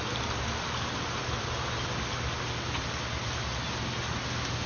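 Chicken pieces, potatoes and carrots sizzling steadily in a frying pan over a gas burner, an even hiss with a low steady hum underneath.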